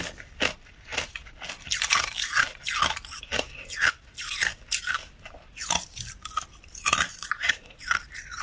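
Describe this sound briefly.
A person chewing hard ice cubes, a dense, irregular crunching and crackling of breaking ice in the mouth.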